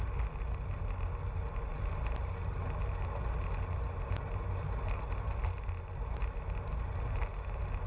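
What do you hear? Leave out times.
Wind rushing over the microphone of a handlebar-mounted camera on a road bike at race speed: a loud, steady low rumble, with a few sharp clicks from the bike and road.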